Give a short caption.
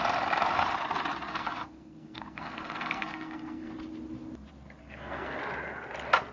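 Vintage Jouef and Lima model train coaches rolling over sectional toy track, pushed by hand because the locomotive has no transformer.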